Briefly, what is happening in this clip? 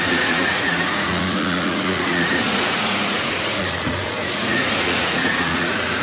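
Vacuum cleaner running steadily over a rug.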